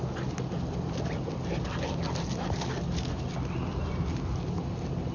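Australian Shepherd puppy romping on grass: scattered light patters and clicks, most of them in the first half, over a steady low hum.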